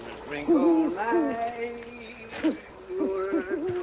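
Crickets chirping steadily, about three chirps a second, with a string of low hooting notes over them that rise, hold and drop in pitch.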